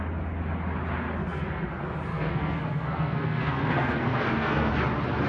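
Engines of a transport plane flying over: a steady low hum under a broad rushing noise, growing gradually louder as it approaches.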